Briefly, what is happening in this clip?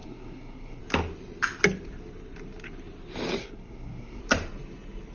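Raw eggs being cracked one by one into a stainless-steel bowl.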